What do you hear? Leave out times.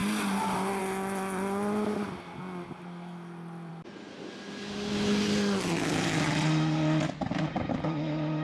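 Rally car engines driven hard, one car after another. The engine note climbs and drops repeatedly as the cars rev up, change gear and lift off, with sudden switches from one car to the next.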